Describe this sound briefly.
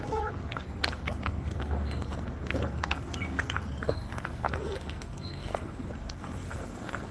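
Two month-old Doberman puppies lapping milk from a plastic bowl: a steady stream of small wet clicks and slurps.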